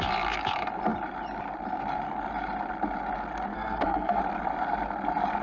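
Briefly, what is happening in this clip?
Bicycle ride heard from a camera mounted by the front wheel: the tyre rolling on concrete and wind on the microphone make a steady rushing noise.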